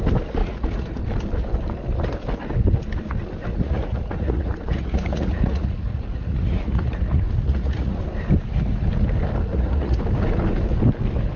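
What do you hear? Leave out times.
A GT Sanction enduro mountain bike riding down a rough dirt and rock trail, heard from a chest-mounted action camera: steady tyre and rolling noise, with frequent knocks and rattles from the bike over bumps.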